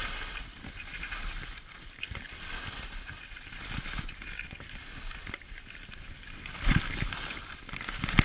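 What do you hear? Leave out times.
Skis scraping and hissing over packed snow on a fast downhill run, with wind rumbling on a body-worn camera's microphone.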